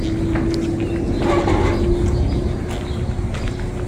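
Slow footsteps on the wooden plank floor of a covered bridge, with birds calling and a steady low hum underneath.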